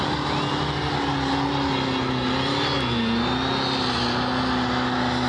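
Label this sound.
truck engine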